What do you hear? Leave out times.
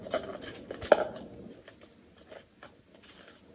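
A thin clear plastic cup handled while string is threaded through its holes and knotted.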